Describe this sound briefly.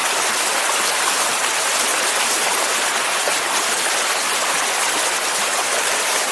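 Shallow mountain stream running over stones, a steady rush of water.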